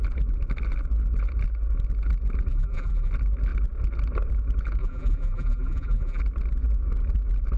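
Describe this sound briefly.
Steady heavy rumble and rattle of a camera moving along a rough dirt track, with wind buffeting the microphone.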